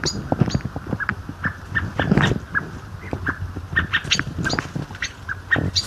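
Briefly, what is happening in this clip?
Blackbirds calling.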